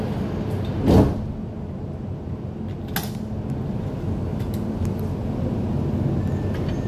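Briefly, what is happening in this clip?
Alstom Dubai Metro train running through an underground tunnel, heard from inside the car: a steady low rumble.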